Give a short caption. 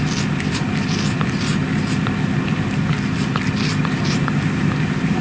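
A cat sniffing closely through a dog's fur: faint soft snuffling and fur rustling close to the microphone, with small scattered clicks, over a steady low hum.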